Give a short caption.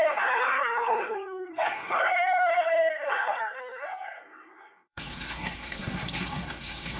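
A man and two dogs howling together.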